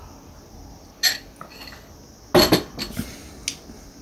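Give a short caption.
Drinking from a glass.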